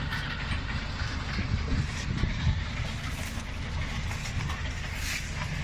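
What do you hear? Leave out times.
Tractor engine running steadily while pulling a potato harvester whose digging and conveying machinery clatters continuously.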